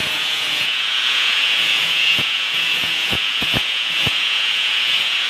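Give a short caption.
Handheld angle grinder grinding along the steel blade of a bolo machete, a steady high whine with the disc rasping against the metal.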